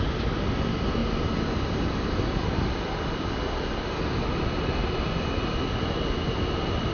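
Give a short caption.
R32 subway car running at speed in the tunnel: a steady rumble of wheels on rail.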